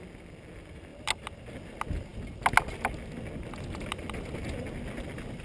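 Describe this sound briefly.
Mountain bike riding fast down a dirt downhill trail.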